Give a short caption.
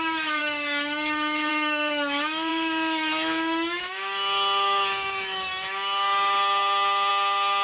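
Handheld rotary tool with a small cutting bit, cutting the plastic of a SATA-to-USB converter board.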